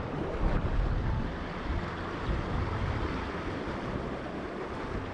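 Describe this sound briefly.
Fast river water rushing over boulders in a shallow riffle, a steady loud wash, with gusts of wind buffeting the microphone in uneven low rumbles.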